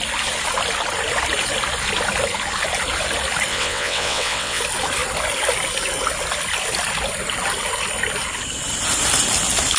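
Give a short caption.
Forest ambience with insects shrilling in steady high-pitched tones and footsteps on rock and leaf litter.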